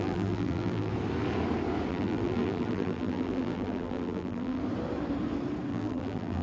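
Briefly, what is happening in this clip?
A pack of BriSCA F1 stock cars, big V8 engines, running together around the oval in a loud, steady engine din with the pitch wavering as the drivers work the throttles.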